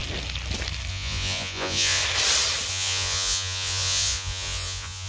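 Melted butter sizzling in a wok, then a louder hissing sizzle from about one and a half seconds in as the excess butter is poured out onto the hot fire; the sound cuts off just before the end.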